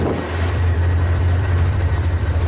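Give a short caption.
Steady low drone of a warship's engines and machinery, heard on deck with wind noise on the microphone.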